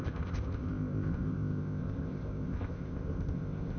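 Sea-Doo Fish Pro Trophy jet ski engine idling with a steady low hum, with a few faint clicks over it.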